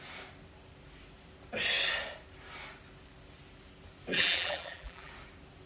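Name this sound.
breathing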